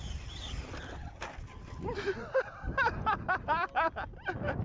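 Indistinct voices from about one and a half seconds in, over a low, uneven rumble.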